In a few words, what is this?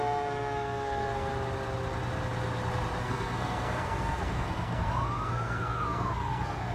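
siren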